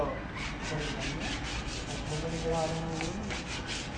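Sandpaper rubbed by hand along a metal railing in rapid, even strokes, prepping it for paint.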